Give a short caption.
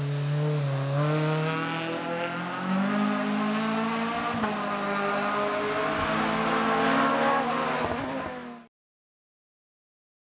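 Renault Clio race car engine revving hard and shifting through the gears, its pitch climbing and dropping again and again.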